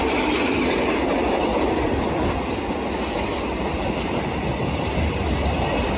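Freight train of loaded box wagons passing close by, its wheels running on the rails in a steady rolling noise.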